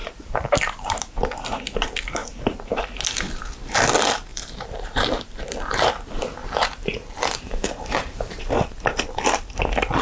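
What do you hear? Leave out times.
A person biting and chewing Hong Kong egg waffle: a dense run of short crisp bites and chewing clicks.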